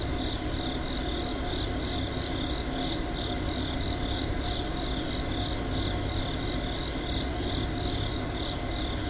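Outdoor insect chorus: regular chirps at about three a second over a steady high-pitched trill, even and unbroken throughout.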